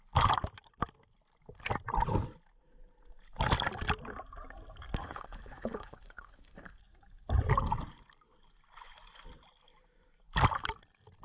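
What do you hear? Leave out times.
Water sloshing and gurgling in irregular bursts as a night spearfisher swims, the camera moving at and under the surface.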